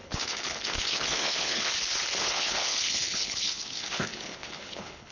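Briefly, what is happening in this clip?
Plastic snack-cake wrappers being crumpled and handled, crinkling in irregular bursts.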